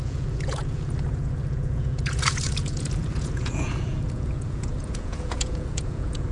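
Steady low rumble of wind buffeting the microphone, with a short splash about two and a half seconds in as the smallmouth bass is lifted from the water by its lip, and a few small clicks and knocks of handling.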